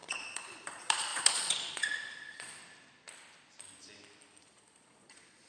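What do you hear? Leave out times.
Table tennis ball being struck by paddles and bouncing on the table in quick rallies: rapid sharp pings, in two dense bursts early and late, with scattered single bounces between.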